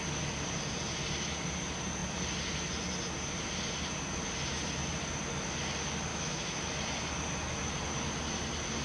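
Steady background noise: a low hum and hiss with a constant high-pitched tone running through it, and no distinct events.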